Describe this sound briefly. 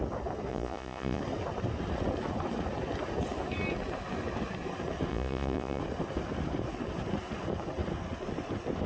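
Diesel engine of an excavator running under working load, with wind rumbling on the microphone.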